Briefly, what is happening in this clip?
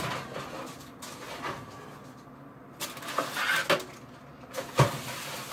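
Kitchen clatter: a string of short knocks and clunks as metal baking trays are handled.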